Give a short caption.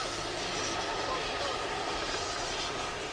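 A distant train passing: a steady, even running noise with a faint thin tone held above it.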